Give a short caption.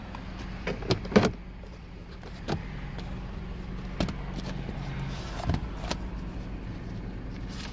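Plastic glovebox of a 2003 Honda CR-V being opened.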